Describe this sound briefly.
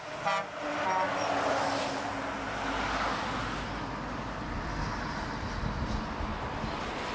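Highway traffic passing.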